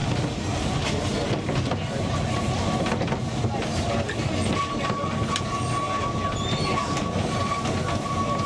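Narrow-gauge passenger carriages running on the Ffestiniog Railway, heard from inside the carriage: a steady rumble of wheels on rail with scattered clicks and knocks. About halfway through a steady high-pitched squeal joins in and holds, typical of wheel flanges grinding on a curve.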